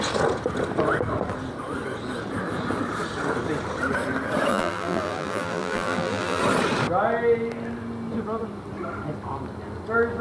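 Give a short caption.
Radio-controlled scale monster truck driving on a dirt track, heard under a steady hiss with scattered clicks, and people talking in the background.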